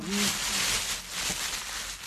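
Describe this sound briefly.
Plastic bin bags and packaging rustling and crinkling in irregular surges as rubbish in a dumpster is rummaged through by hand.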